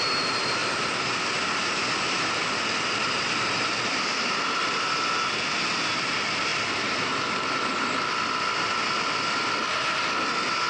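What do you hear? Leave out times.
Kymco Agility City 125 scooter riding at a steady cruise of about 80 km/h: its single-cylinder four-stroke engine running under constant load, mixed with heavy wind rush over the action camera's microphone. A steady high whine runs through the noise.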